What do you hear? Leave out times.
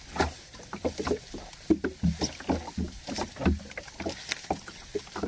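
Water slapping and knocking against the hull of a small fishing boat.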